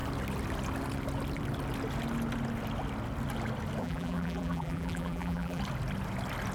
Soundscapes > Nature
waterfront rocky seashore waves close
Calm sea waves crashing on big rocks. Distant big sandy beach waves can be heard on the left. Deep humming from a big ship of some kind far away can be heard on the right. Recorded on Zoom H2e, with 120° pick-up pattern.
close, rocks, sea, seaside, shore, waves